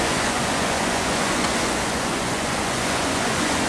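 Steady rushing noise of wind and sea on the open deck of a cruise ship under way, with a low, uneven rumble from wind on the microphone.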